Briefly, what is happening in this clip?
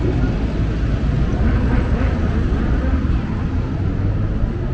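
City street ambience: a steady low rumble of passing traffic with people talking nearby.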